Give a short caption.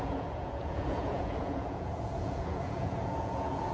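Kawasaki C151 metro train heard from inside the car as it runs through an underground tunnel: a steady rumble of wheels and running gear, with a high whine that comes and goes.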